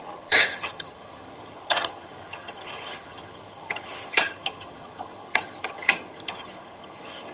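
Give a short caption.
Galvanized steel wire being bent and cut with small pliers and side cutters to form hog rings.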